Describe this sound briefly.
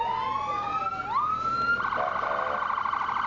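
An emergency vehicle siren cycling through its tones.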